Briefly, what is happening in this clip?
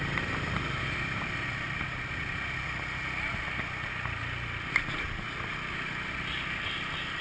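Honda scooter engine running steadily as it rides along, under wind rush on the camera microphone and street traffic noise.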